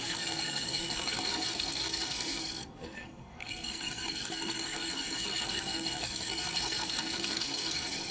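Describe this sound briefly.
Large scraper cutting into a maple disc spinning on a wood lathe.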